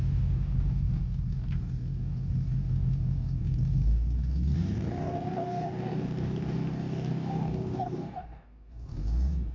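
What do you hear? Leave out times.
A carbureted Chevrolet squarebody pickup's engine running through its exhaust: a steady idle.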